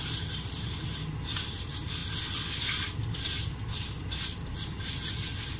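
Fingers stirring sugar and salt into a little water in a stainless steel bowl, rubbing against the metal in a run of repeated swishes.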